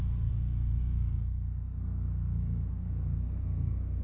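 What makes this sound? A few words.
motorcycle engine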